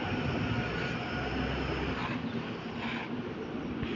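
Steady low background rumble, with a few faint clicks.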